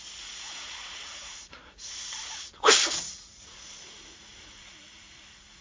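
A man hissing through his teeth in long 'ssss' breaths, three in a row with short gaps, a sharp louder burst about three seconds in, and a last long hiss that slowly fades.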